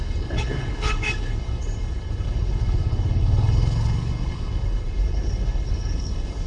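Street traffic: a car horn gives two short toots about half a second in, then a vehicle engine rumbles past, loudest around three and a half seconds in.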